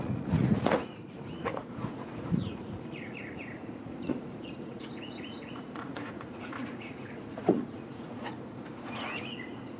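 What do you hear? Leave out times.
Birds chirping and singing on and off, with a few sharp clicks and knocks from the metal and plastic frame of a Jeep soft top being handled, over a faint steady hum.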